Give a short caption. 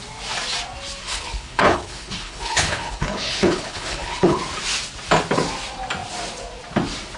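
Long-handled oven tools knocking and scraping against the hearth and door frame of a brick wood-fired bread oven.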